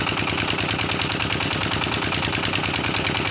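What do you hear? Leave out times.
Single-cylinder diesel engine with a large flywheel running steadily under load, driving a boat's long-tail propeller shaft, with a rapid, even knocking beat.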